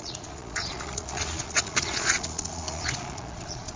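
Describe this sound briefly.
Outdoor ambience.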